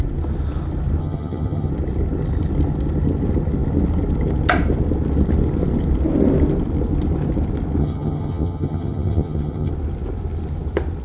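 Glass electric kettle at a full rolling boil, a steady bubbling rumble. About four and a half seconds in there is a sharp click as the kettle switches itself off at the boil, and the bubbling carries on.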